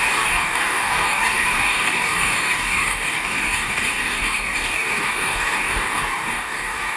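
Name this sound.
wind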